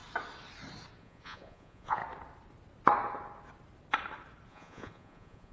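Hands and tools being handled while fiberglass mesh tape is unrolled and laid over a drywall patch. A short hiss at the very start, then a handful of sharp knocks and clicks, a few with a brief ring; the loudest comes a little past two and a half seconds in.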